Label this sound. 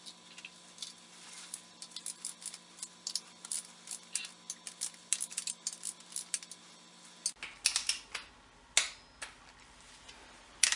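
ratchet wrench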